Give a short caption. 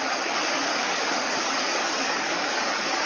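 Steady rushing of a small stream, an even, unbroken wash of water noise.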